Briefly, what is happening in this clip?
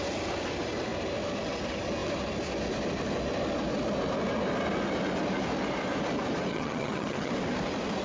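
CSX freight train's diesel locomotive sounding its chime air horn for a grade crossing over the low rumble of its engines.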